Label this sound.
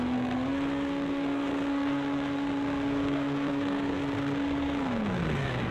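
RC plane motor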